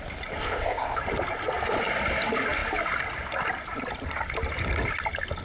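Swimming pool water heard from underwater as a child swims down to the bottom: a muffled low rumble of stirred water with scattered small bubble pops and clicks.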